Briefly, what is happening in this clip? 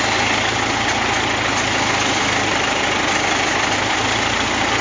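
Heavy vehicle engine running steadily, its low hum shifting in pitch now and then.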